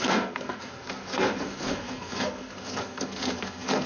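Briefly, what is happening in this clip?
Rapid, irregular knocking and clattering from hands and tools working on a sewer pipe, in runs broken by short pauses, with a faint steady hum underneath.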